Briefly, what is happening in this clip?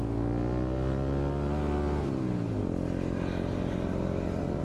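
Motorcycle engine pulling uphill.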